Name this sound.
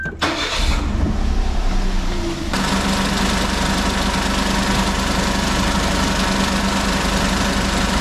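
car engine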